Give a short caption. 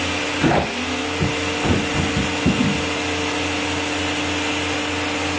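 Electric motors spinning the wheels of a four-wheeled cube shooter prototype, a steady whine and hum, with scattered knocks and thumps as cubes are fired and land on wood.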